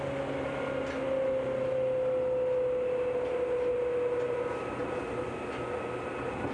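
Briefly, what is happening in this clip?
Seibu 2000-series electric train heard from inside the car, its traction motors whining in several tones that slide steadily down in pitch as it slows, with wheels clicking over rail joints.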